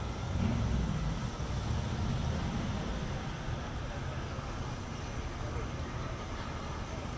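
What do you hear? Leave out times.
Busy street ambience: a steady low rumble of traffic.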